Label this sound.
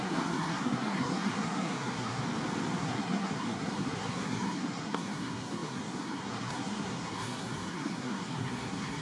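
ambient noise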